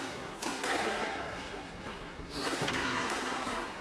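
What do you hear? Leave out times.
Squash rally: the ball is struck by rackets and thuds against the court walls in a run of sharp knocks, with short high squeaks scattered through it.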